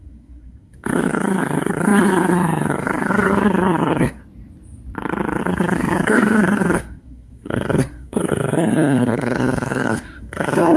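Yorkshire terrier growling playfully through a plush toy held in its mouth, in long stretches of a few seconds each broken by short pauses.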